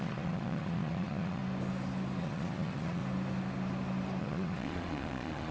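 Engine running at a steady low hum over outdoor background noise; the hum cuts off suddenly about four and a half seconds in.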